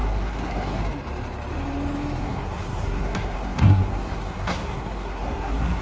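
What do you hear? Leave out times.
Iveco Acco side-loader garbage truck's diesel engine running as the truck moves along the street.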